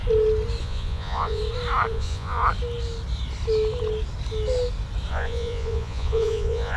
ROD Bażant, Aleja Spacerowa, Siemianowice Śląskie - firebelly toads, shots
small pond, nature reserve, the gentle sound of fire-bellied toads (Bombina bombina), a River warbler, unavoidable shooting from nearby, surrounding traffic drone
(Sony PCM D50, DPA4060)
Siemianowice Śląskie, Poland